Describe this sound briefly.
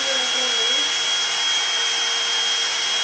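Hot-air brush (hair dryer brush) running steadily: a rush of blown air with a thin high whine and a lower hum, with a few soft knocks as it is handled.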